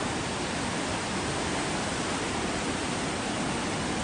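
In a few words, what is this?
river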